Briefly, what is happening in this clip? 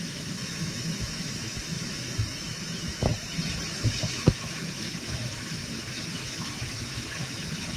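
Kitchen tap running cold water into a bowl to cool a soft-boiled egg, a steady rush with a few light clinks.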